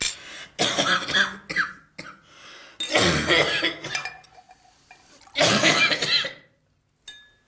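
A man coughing hard in several fits, about four bursts, as though something has caught in his throat.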